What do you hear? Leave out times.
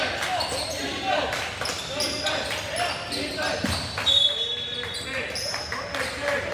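Basketball game in a gymnasium: a ball bouncing on the hardwood court amid many people's voices, echoing in the large hall.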